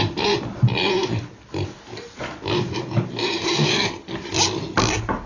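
A group of piglets grunting and calling in irregular bursts, with a short lull about one and a half seconds in.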